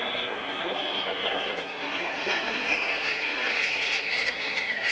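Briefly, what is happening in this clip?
Beriev A-40 Albatros jet amphibian's engines in a low flypast.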